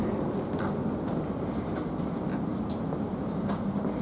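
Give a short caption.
Interior running noise of a Thameslink Class 700 electric multiple unit: a steady low rumble with a few light clicks scattered through it.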